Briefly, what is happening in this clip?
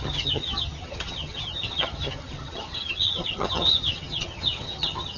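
Chickens clucking, with many short, high, falling calls repeated rapidly for most of the stretch, and scattered sharp clicks from bites and chewing of crunchy fried pork.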